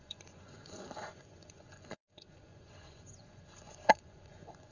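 Chef's knife slicing raw meat on a wooden cutting board: soft scattered cutting sounds, with one sharp knock of the blade on the board about four seconds in.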